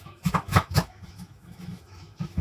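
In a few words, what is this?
kitchen knife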